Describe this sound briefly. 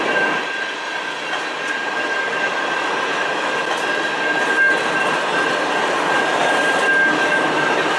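Freight train of covered hopper cars rolling steadily past. There is a continuous rumble and clatter of steel wheels on rail, a few irregular louder knocks, and a steady high-pitched tone over it all.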